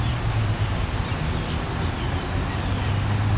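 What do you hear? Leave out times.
Outdoor ambience: a steady low rumble.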